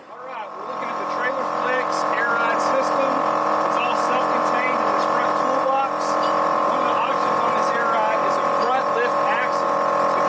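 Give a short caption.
Small electric air compressor of a trailer air-ride suspension running with a steady hum while the front lift axle is raised.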